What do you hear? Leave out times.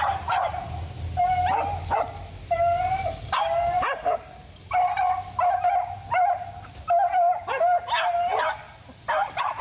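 Hunting dogs, beagles among them, baying on the chase.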